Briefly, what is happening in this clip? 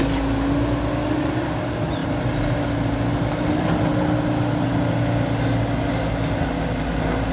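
Caterpillar tracked excavator's diesel engine running steadily under working load while it digs and loads soil, its drone wavering slightly in pitch, with a low hum that comes and goes.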